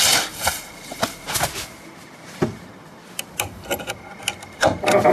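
Small metallic clicks and ticks, irregular and spaced out, of a wire lock pick being worked in a door lock, with a sharper click about four and a half seconds in followed by a short rasping sound.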